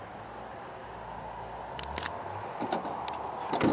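Steady background hum with a couple of light clicks, then near the end a single sharp clunk as the rear liftgate handle of a 2007 Dodge Durango is pulled and its latch releases.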